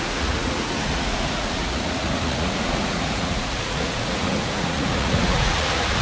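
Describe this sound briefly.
Steady rushing of a tall waterfall pouring into its plunge pool, a constant, even roar of falling water.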